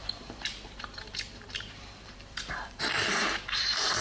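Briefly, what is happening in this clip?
A person eating raw oysters.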